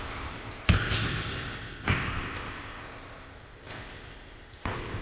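Basketball striking the rim, then bouncing several times on a hardwood gym floor, each thud echoing in the large hall.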